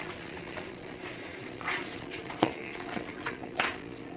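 A hand beating soft, wet yeast dough (flour, yeast, oil and water) in a plastic bowl: irregular squelching slaps a second or so apart from about two seconds in, over a faint steady hum. The dough is still too thick, with water being worked in a little at a time.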